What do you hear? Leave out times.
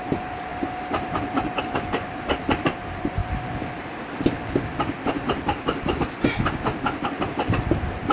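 Tailor's shears snipping through fabric on a table, an irregular run of short crisp cuts and blade clicks.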